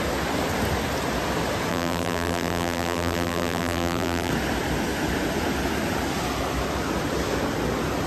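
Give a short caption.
Rocky mountain stream rushing steadily over stones, an even, unbroken water noise.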